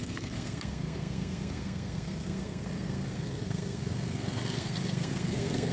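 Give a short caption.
Engines of two small quad bikes (ATVs) running on sand, their pitch rising and falling with the throttle.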